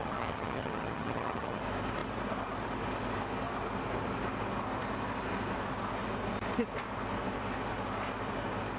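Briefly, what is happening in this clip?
HX 210A pneumatic paper drilling machine running steadily.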